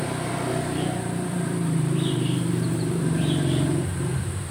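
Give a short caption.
A motor vehicle's engine passing close by.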